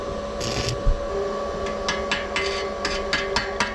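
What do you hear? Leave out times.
Stick-welding work on a steel drain grate of rebar and angle iron: two short hissing bursts early.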